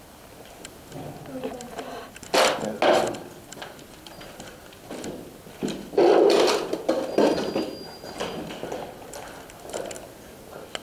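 Footsteps scuffing and crunching over a debris-strewn concrete floor, with brief indistinct voices. A few louder bursts stand out, two about two and a half seconds in and the loudest just past halfway.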